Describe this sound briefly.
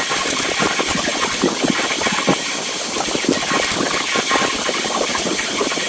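A small blade scraping the ridged skin off ridge gourds in repeated rasping strokes.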